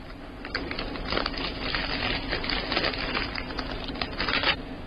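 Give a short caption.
Packaging crinkling and tearing as a small cardboard box is opened by hand.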